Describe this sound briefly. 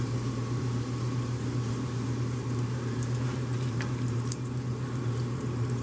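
Battered Oreos frying in a pan of hot oil, sizzling and bubbling over a steady, loud low kitchen hum.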